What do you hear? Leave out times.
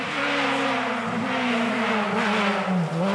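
Ford Fiesta rally car at speed.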